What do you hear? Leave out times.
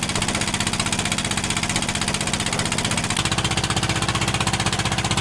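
A boat's engine running steadily, heard from on board, with a steady low drone.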